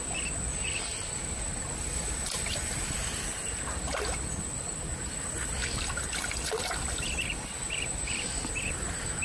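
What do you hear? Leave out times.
Outdoor ambience: a steady, thin, high-pitched whine, with runs of short repeated chirps and a few sharp clicks and taps.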